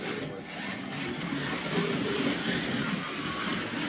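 Can-Am class slot cars running on a slot car track: small electric motors whining as they lap, with faint voices in the background.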